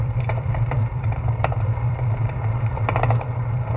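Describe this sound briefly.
Steady low wind rumble and road vibration picked up by a handlebar-mounted action camera on a bicycle rolling along a wet street, with tyre noise on the wet pavement.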